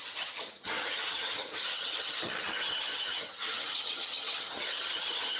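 Compressed-air blow gun with a long nozzle blasting air over a crankshaft's main bearing journals: a loud hiss broken by a few short pauses between blasts.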